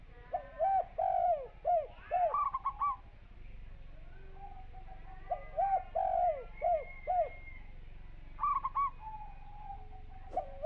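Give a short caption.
Spotted dove and collared dove cooing in repeated phrases of four or five notes, a lower-pitched and a higher-pitched call answering each other, over a steady low hum.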